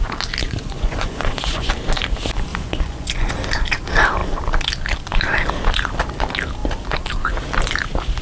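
A person chewing a mouthful of burger, with many short, irregular mouth clicks and smacks.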